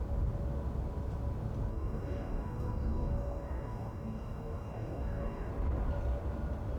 Berlin Bürknerstr., backyard window - Tuesday late afternoon, a bird
a solitude bird, sounds of nearby market, distant church bells, city sounds from afar.
(Sony PCM D50)